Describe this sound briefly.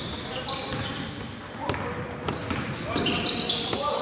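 Indoor basketball game: a ball bouncing repeatedly on a hardwood court, sneakers squeaking.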